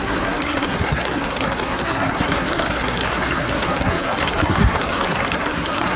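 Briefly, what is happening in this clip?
Chicken adobo sauce boiling hard in an open pot: steady bubbling with many fine pops as the sauce reduces to a thick, sticky glaze.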